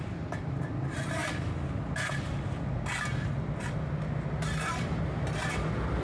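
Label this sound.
scraping tool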